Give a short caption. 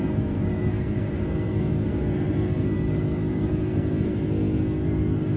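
Boeing 747-400 jet engines heard inside the upper-deck cabin: a loud, steady roar with several held humming tones and a thin high whine. The noise holds level throughout.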